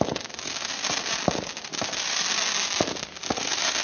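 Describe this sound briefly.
Fireworks going up.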